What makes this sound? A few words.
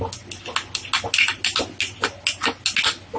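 utensil tapping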